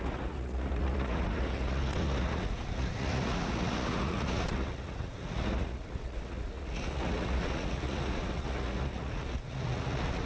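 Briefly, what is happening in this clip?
Heavy wind rush buffeting the microphone of a small camera on a flying electric RC model plane, rising and falling with the plane's speed and turns, with a few sharp clicks.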